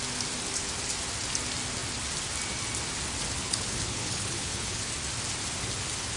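Steady rain falling, an even hiss with a low rumble beneath it and a few faint drip-like ticks.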